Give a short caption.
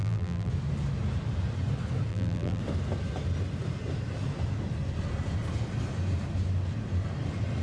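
Double-stack intermodal well cars rolling past, a steady deep noise of steel wheels running on the rails with clickety-clack.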